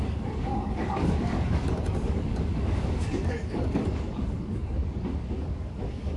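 Seoul subway Line 1 electric train running along the track: a steady low rumble with occasional clicks and knocks from the wheels and car.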